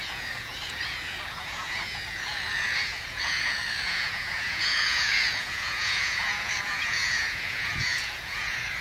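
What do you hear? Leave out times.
Dawn chorus of waterbirds on a lake: many birds calling over one another without a break, with geese honking among them.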